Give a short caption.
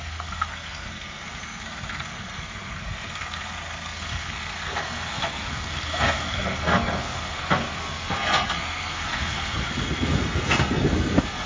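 Diesel farm tractor engines running steadily while a wheeled excavator works, with several sharp clanks and knocks as it loads stones into a tractor trolley.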